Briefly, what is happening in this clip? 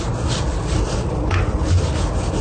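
Wooden rolling pin rolling out dough on a marble countertop: a steady back-and-forth rubbing, with scattered knocks of the pin against the stone.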